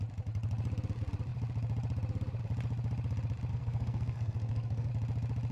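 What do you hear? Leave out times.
Vintage CCM four-stroke single-cylinder motocross bike running.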